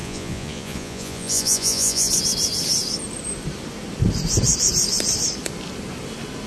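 An insect's high, pulsing trill sounds twice, each burst lasting about a second and a half: the first starts about one and a half seconds in, the second just after four seconds. Low thumps, the loudest sound here, come at the start of the second burst, over a steady low outdoor background.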